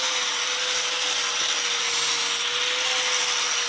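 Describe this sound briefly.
Angle grinder with a flap disc grinding a steel knife blade.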